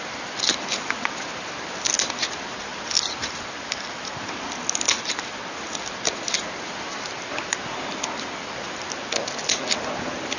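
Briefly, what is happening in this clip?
Scattered sharp clicks as a small hand tool trims a plywood fitting.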